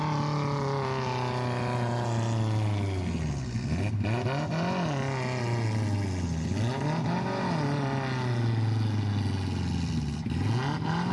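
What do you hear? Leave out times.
Off-road 4x4 engine revving hard and easing off several times, the pitch rising and falling in long swells, as the vehicle claws for traction through deep mud.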